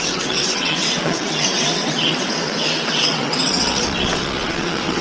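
Steady background din of a busy shopping street, heard while walking, with short high chirps repeating throughout.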